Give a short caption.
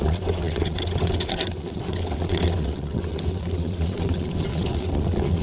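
Mountain bike riding fast over a dirt and grass forest trail, heard from a camera mounted on the rider: steady noise of wind on the microphone and knobby tyres rolling over the ground, with scattered sharp knocks and rattles from the bike over bumps.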